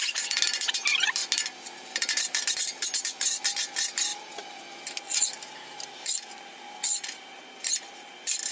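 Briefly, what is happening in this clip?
Metal spatula scraping and chopping on the steel top of a Blackstone griddle, scrambling eggs.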